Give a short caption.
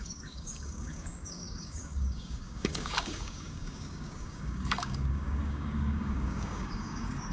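Small birds chirping and singing, short scattered calls throughout, over a low outdoor rumble.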